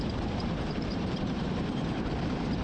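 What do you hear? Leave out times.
Racing kart engine running continuously at speed, recorded from the kart itself.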